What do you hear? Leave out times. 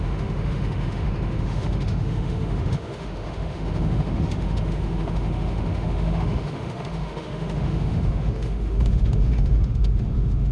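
1986 Subaru Brat's flat-four engine pulling the pickup slowly up a rocky dirt road.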